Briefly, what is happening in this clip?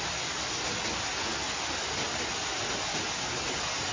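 Water from a cascade fountain sheeting down stone walls into a shallow channel: a steady rushing splash, with a low hum of city traffic beneath it.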